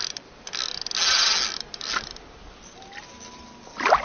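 Spinning reel being cranked in short bursts, its gears whirring as a hooked fish is reeled in. A brief splash from the fish at the surface near the end.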